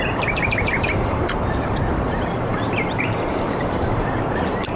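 Birds calling: a quick run of short chirps about half a second in, then scattered rising and falling whistled notes, over a steady background hiss. A few sharp clicks stand out.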